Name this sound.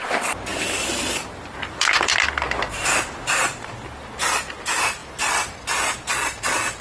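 spray can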